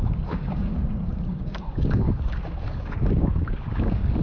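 Water splashing around a sea kayak in short irregular splashes, with wind buffeting the microphone in a low rumble.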